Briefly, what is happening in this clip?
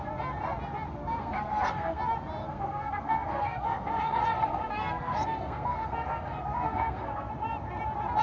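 A large flock of trumpeter swans calling continuously, many honking calls overlapping into a steady chorus.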